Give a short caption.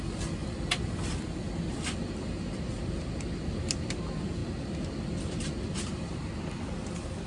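Steady low rumble of aircraft cabin noise, with scattered light clicks and knocks.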